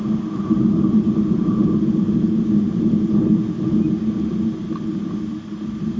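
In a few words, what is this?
motor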